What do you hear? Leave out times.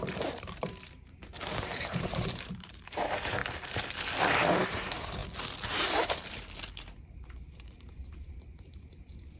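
Disposable plastic glove crinkling and rustling as a gloved hand mixes sliced pork with seasoning in a stainless steel bowl.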